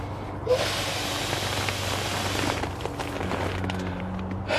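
A long breath blown hard into the valve of an inflatable sleeping pad, a rush of air lasting about two seconds, with the pad's nylon rustling. A short laugh near the end.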